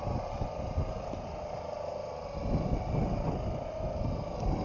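Boat engine running steadily, a slightly wavering hum over an uneven low rumble.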